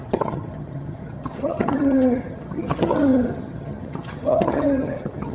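Tennis rally on a clay court: about five sharp racket strikes on the ball, a second or more apart, most of them followed by a short grunt that falls in pitch from the player hitting.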